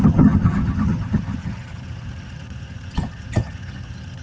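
White vinegar glugging out of a plastic gallon jug into a glass jar for about two seconds, with the low pulsing gulps of a jug pouring, then two light clicks near the end.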